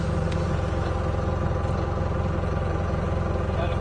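Vehicle engine idling steadily, an even low hum with no change in pitch or level.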